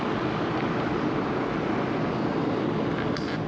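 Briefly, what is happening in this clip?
Steady road and engine noise of a car being driven, heard as an even rush.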